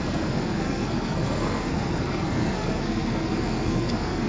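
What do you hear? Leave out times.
Steady cabin noise inside a Boeing 767 airliner on descent: an even rumble of engines and airflow with a steady low hum.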